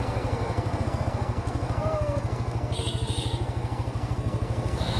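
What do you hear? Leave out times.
Motorcycle engine running steadily at low speed as the bike rides slowly off, its exhaust pulsing, heard from on the bike.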